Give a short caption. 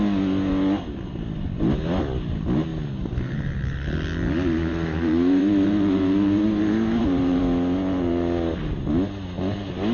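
Motocross bike engine heard from on board, revving up and down as it is ridden around a dirt track, the revs falling off briefly several times as the throttle is closed and reopened.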